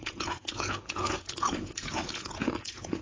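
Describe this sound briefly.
Close-miked chewing and wet mouth sounds of a person eating spicy stir-fried webfoot octopus and noodles, irregular and continuous.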